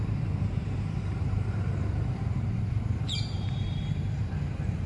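Steady low outdoor rumble, with one short bird chirp a little past three seconds in: a quick falling sweep that settles on a brief high note.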